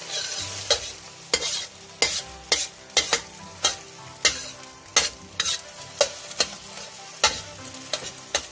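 Beaten eggs sizzling in a hot metal wok as a metal spatula stirs and scrambles them, clacking and scraping against the pan about every half second to second.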